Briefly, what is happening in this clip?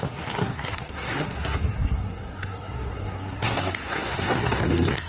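Woven plastic feed sack of koi pellets crinkling and rustling as it is handled and turned, in two bouts of crackling with a quieter lull between them.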